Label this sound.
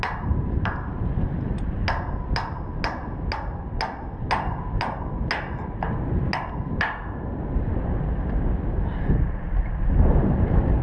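hammer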